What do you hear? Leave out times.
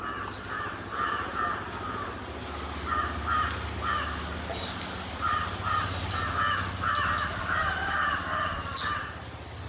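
Crows cawing over and over in runs of short calls, with a steady low hum underneath.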